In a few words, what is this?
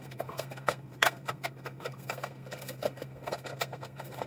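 lamp socket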